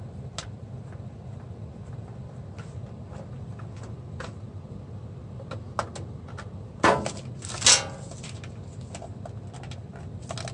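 Scattered small clicks and taps of a screwdriver working screws out of a plastic clock-radio housing and of the case being handled. About two-thirds of the way through come two louder knocks and rustles. A steady low hum sits underneath throughout.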